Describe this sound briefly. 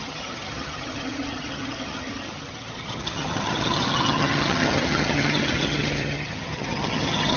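Motorised brick-built model train running on plastic track, a steady mechanical running noise.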